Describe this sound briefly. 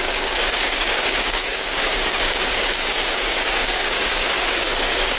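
Steady heavy rain falling on a corrugated tin roof, a dense even patter and hiss, with three brief slight dips in level.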